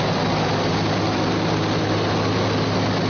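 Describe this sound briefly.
Steady, loud drone of a B-17 Flying Fortress's four Wright R-1820 Cyclone radial engines and propellers in cruising flight, heard inside the nose compartment with a rush of air noise.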